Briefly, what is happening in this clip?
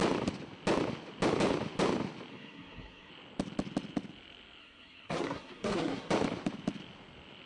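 A 200-shot, 1.25-inch consumer firework cake (fireworks battery) firing salvos of shells that pop and crack.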